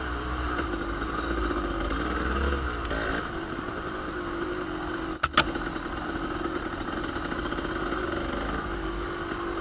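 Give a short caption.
Kawasaki KDX 220 single-cylinder two-stroke dirt bike engine running under way at a fairly steady speed.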